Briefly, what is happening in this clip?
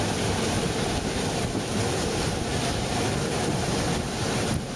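Narrow-gauge steam train hauled by locomotive 99 6101, running steadily, heard from an open side window of the train: a continuous rush of the running train mixed with wind buffeting the microphone.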